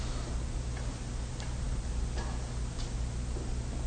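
A pause in speech: a steady low hum and hiss, with about five faint, irregular clicks.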